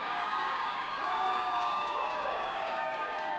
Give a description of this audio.
equipment used: Olympus LS-10 & OKM Binaurals, As the late night turns to early morning, the tuba plays on...